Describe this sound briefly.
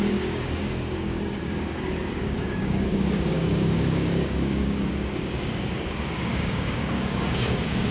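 Road traffic going by: a steady low rumble of passing cars that swells and fades.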